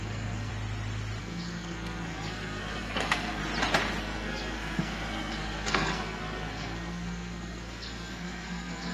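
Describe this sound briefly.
Mini excavator's diesel engine running steadily, its note rising and falling as the hydraulics take load. Several sharp clanks and clatters of the steel bucket striking and dropping rocky soil.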